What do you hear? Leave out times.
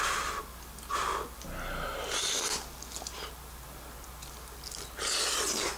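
A person eating spicy braised chicken stew with rice from a bowl: several short slurps and breaths.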